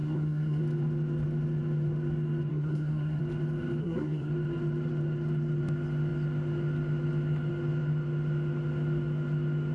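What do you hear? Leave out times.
Steady cabin drone of a Boeing 737-900 taxiing, its jet engines at idle: a constant low hum with a few fainter steady tones above it.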